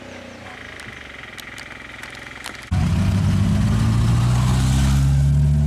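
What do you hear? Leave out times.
Road vehicle engines.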